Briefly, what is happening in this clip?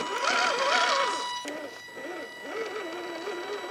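Electric whine of an RC crawler's 28-turn brushed motor and drivetrain, its pitch wavering up and down as the throttle is worked while the truck crawls and climbs.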